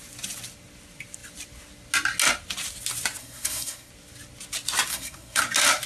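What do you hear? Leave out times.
Plastic mesh wrapping rustling and crinkling as ceramic ozone plates are pulled out of it by hand, in three louder bursts with lighter handling noises between.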